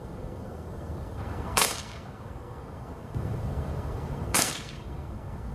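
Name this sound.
air rifle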